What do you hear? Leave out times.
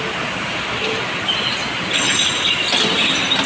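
Steady outdoor background noise with faint bird chirps and a few light clicks.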